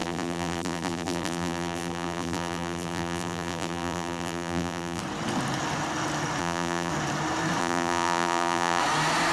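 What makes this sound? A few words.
blender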